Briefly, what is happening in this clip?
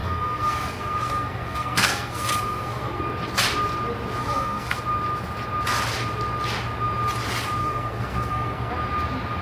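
Snow shovel scraping and knocking on the paved court in irregular strokes, over a steady low traffic rumble and a continuous high-pitched tone.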